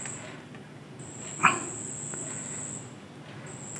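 A single short dog yelp about one and a half seconds in, over a high-pitched steady trill that breaks off and restarts twice.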